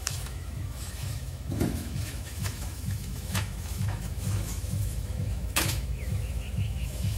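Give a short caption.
Ruled notebook paper rustling and crinkling as it is folded and handled into a paper airplane, with scattered faint crackles.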